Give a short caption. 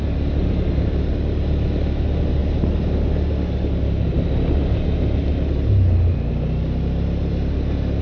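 2011 Polaris Sportsman 850 Touring ATV's 850 cc parallel-twin engine running while riding a gravel trail.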